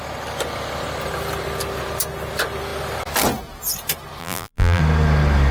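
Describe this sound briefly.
Japanese kei mini-truck's engine idling steadily, with a few sharp knocks and clanks as the emptied dump bed's side is handled.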